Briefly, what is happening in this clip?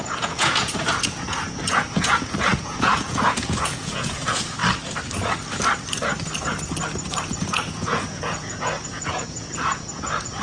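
Two dogs playing together on grass.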